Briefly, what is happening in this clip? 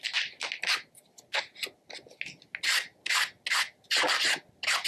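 Chunky marker tip scribbling on journal paper in many quick back-and-forth strokes, a dry scratchy rubbing.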